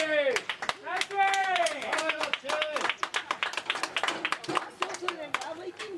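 Baseball bench cheering: voices shouting drawn-out calls while hands clap quickly and repeatedly through most of the stretch.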